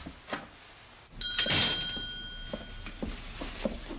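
Two light knocks, then a door thuds open about one and a half seconds in and a small bell rings out with it, fading over about a second and a half; the bell starts ringing again near the end.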